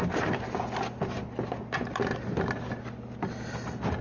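Handling noise from a metal tool-chest drawer: packing foam and wrapping rustling and crackling, with small items clicking and knocking against the drawer, in short irregular bursts.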